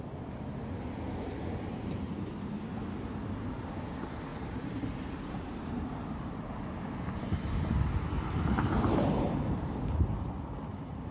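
A vehicle passing by on the street: steady road noise swells to a peak about nine seconds in, with a brief knock just after, then fades.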